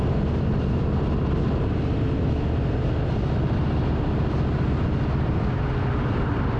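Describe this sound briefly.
Harley-Davidson V-twin motorcycle engine running at a steady riding pace, a constant low rumble.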